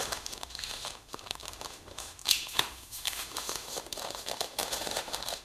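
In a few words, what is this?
plastic packaging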